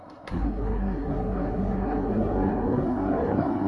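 Room air conditioner switching on about half a second in with a click, then running with a steady motor hum and fan rush. The owner says the unit is broken: it blows no cold air and only circulates the room air.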